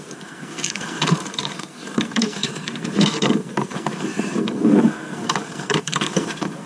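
Scattered sharp clicks, taps and light rustling at an irregular pace, from handling a freshly caught small fish and the weed-draped fishing line in a boat.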